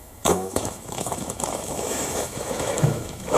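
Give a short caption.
Mathews compound bow shot.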